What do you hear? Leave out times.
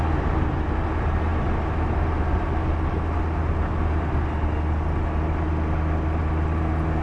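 Can-Am Ryker three-wheeler's engine running on the move, heard from on board.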